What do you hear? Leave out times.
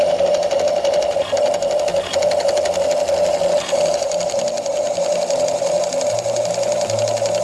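Huina RC toy excavator's rock-breaker hammer attachment running against gravel: a loud, steady electric buzz with a fast rattle, dropping out for a moment now and then.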